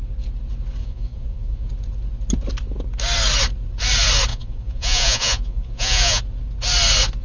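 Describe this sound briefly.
Cordless drill/driver run in short bursts.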